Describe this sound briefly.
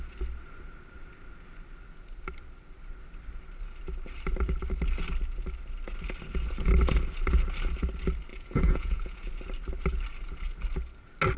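A Specialized Demo 8 downhill mountain bike riding a rough dirt singletrack, heard from a helmet camera.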